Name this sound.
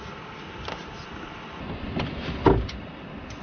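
hand tools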